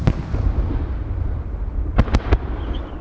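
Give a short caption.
Japanese aerial firework shells bursting overhead: a sudden loud bang, a few separate sharp booms.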